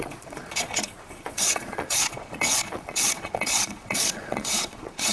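Small socket ratchet clicking in short back-strokes, about two bursts a second, as a bolt is undone on an engine's rocker assembly.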